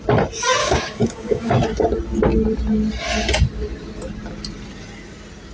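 Metal clicks and light knocks from the exposed gears and shafts in the head of a Shilpa sewing machine as they are handled and greased, with two short scraping sounds; the sounds stop about three and a half seconds in.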